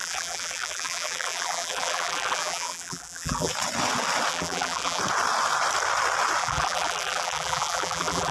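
Running water splashing and trickling steadily, dropping away briefly about three seconds in and then coming back louder.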